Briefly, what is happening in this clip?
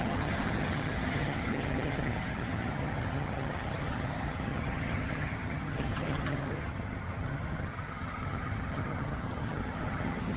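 City street ambience: steady road traffic noise with a low rumble, swelling now and then as vehicles pass.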